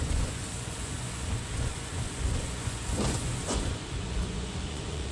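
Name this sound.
car interior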